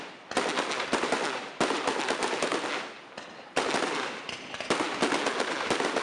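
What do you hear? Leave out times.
Aerial fireworks display: a rapid series of sharp bangs from shells bursting, with dense crackling between them.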